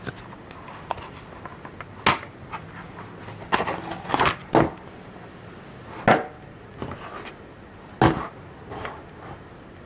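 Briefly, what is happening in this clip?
Plastic DVD case and its hinged disc trays being handled.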